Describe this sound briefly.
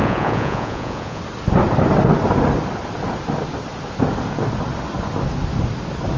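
Thunder with rain.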